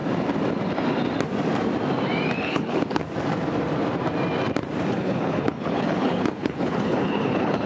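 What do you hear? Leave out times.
Aerial fireworks shells bursting in rapid, continuous succession: a dense stream of bangs over a steady rumble, with a few short whistles among them.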